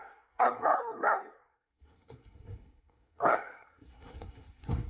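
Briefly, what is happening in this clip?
Boston Terrier puppy play barking.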